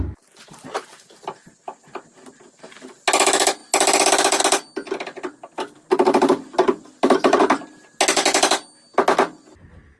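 About six short bursts of fast, rattling mechanical impacts, each lasting half a second to a second, with the first two being the loudest.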